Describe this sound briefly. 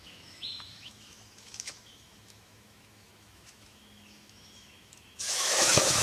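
Birds calling in the background, with scattered sharp knocks and crackles as glowing charcoal embers are raked by hand.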